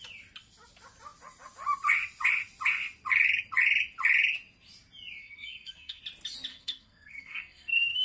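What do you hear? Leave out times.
White-rumped shama calling.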